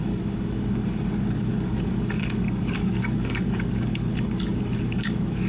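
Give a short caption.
A person chewing a mouthful of berries in almond milk.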